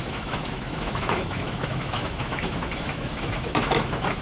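Rain falling steadily, an even hiss with many small ticks, with two sharp clicks close together near the end.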